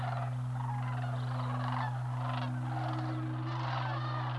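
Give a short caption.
A large flock of sandhill cranes calling together, many overlapping calls, over a steady low hum.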